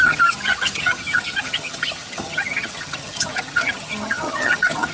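A group of young native chickens peeping and clucking, many short high calls overlapping.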